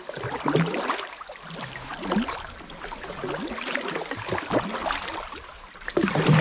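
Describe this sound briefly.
Double-bladed kayak paddle dipping into river water in steady strokes, splashing and dripping, with water running along the hull.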